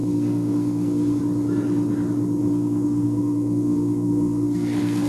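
A steady electrical hum with one strong low tone, and a faint brief rustle near the end.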